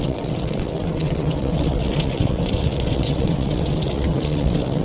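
Chicken thighs and peppers sizzling on a hot Blackstone flat-top griddle, a steady fine crackle, over a low steady hum.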